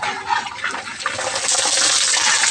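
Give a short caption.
Dry macaroni deep-frying in hot oil in a wok, sizzling with several sudden loud surges and many short crackling pops.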